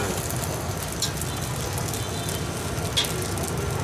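Noodles frying in a wok over a gas burner: a steady low rush of flame with faint sizzling, and two sharp clinks of a metal utensil on the pan.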